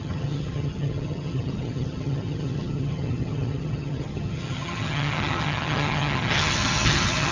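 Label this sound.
background rumble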